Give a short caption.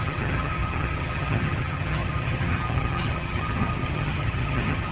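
Osaka Monorail 3000-series straddle-beam monorail car running at speed on its rubber tyres, heard from inside.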